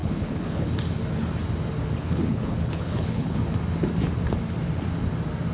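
Wrestlers moving and grappling on a mat: a handful of short taps and scuffs scattered over the few seconds, over a steady low hum of room noise.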